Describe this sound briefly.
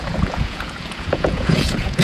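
Canoe paddling: irregular splashes and drips from paddle strokes.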